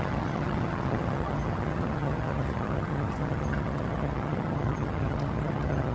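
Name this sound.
boat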